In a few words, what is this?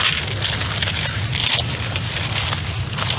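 book pages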